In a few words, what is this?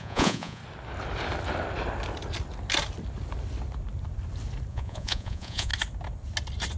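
shotgun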